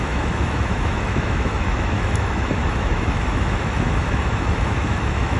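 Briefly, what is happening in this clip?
Steady low road and tyre rumble inside a moving car's cabin, driving over a snow-covered road.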